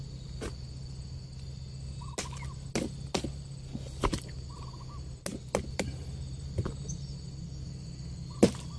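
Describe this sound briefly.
Cassava roots being handled and dropped into a woven plastic basket: irregular sharp knocks and snaps, a dozen or more, over a steady high buzz of insects.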